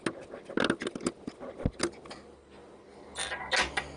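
Irregular sharp metal clicks and knocks, then a short rattling scrape near the end, from a chuck key being fitted and turned in a lathe chuck while a steel bar is dialled in with an indicator.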